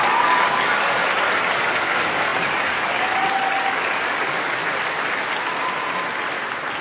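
Audience applauding, dense and sustained, slowly dying down toward the end.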